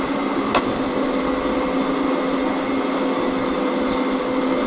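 Steady background hiss with a faint low hum, and one sharp click about half a second in.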